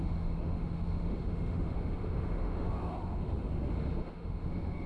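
Kawasaki Z900RS inline-four engine running at steady revs while cruising, with wind and road noise on the microphone. There is a brief dip in loudness near the end.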